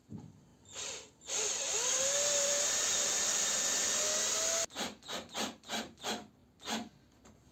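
Cordless drill driving a small screw into the wooden leg of a stand. It gives one brief blip, then runs steadily for about three seconds with its motor pitch rising, then finishes with about six short trigger bursts as the screw is seated.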